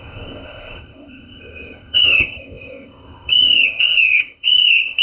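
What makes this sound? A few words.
songbird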